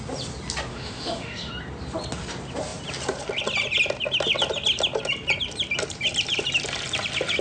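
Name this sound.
chick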